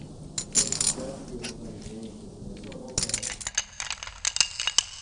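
Poker chips clinking against each other: a few scattered clicks in the first two seconds, then a quick run of clinks through the second half.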